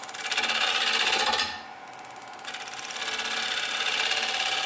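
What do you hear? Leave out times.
Gouge cutting a spinning wooden bowl blank on a wood lathe.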